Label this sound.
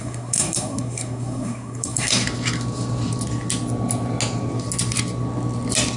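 plastic toy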